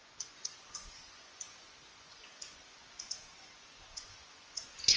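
Computer mouse clicking: a dozen or so short, light clicks at irregular intervals, with a louder short noise just before the end.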